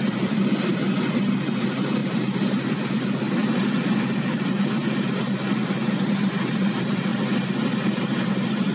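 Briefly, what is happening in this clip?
Piper Warrior's four-cylinder Lycoming engine and propeller running steadily on final approach, heard from inside the cabin as a loud, even drone.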